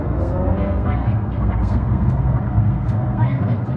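Steady low outdoor rumble carried up through an open high-rise window from the street and fire show below, with a faint rising-then-falling tone about a second in.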